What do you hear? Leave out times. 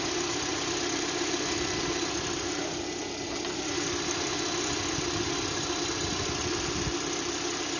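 Four-cylinder car engine idling steadily just after a cold-weather start on freshly fitted Denso spark plugs. It runs evenly and quietly, 'whispers', with nothing rattling.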